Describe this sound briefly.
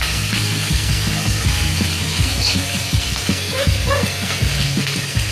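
Seasoned chicken pieces frying in a hot pan, a steady sizzle as they brown.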